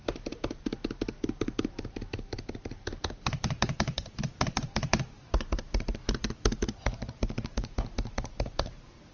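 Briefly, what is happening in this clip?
Typing on a MacBook Air M1's scissor-switch Magic Keyboard: quick runs of light key clicks in bursts, with short pauses between them.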